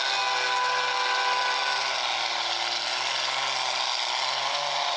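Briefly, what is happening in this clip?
Farmall tractor engine running hard under load as it pulls a weight-transfer sled, a loud, steady, dense mechanical noise.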